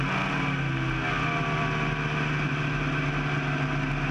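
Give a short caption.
Mercury 225 Pro Max V6 two-stroke outboard running hard on a speed boat, with water and wind rush.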